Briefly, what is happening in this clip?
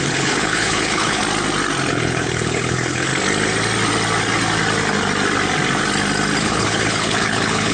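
Off-road 4x4's engine running at low speed as it crawls along a muddy, rutted track, its note rising and falling in steps with the throttle, heard from inside the vehicle.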